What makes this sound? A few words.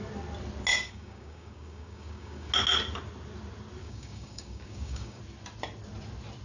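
spoon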